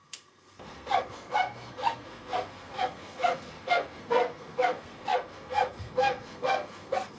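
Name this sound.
hand saw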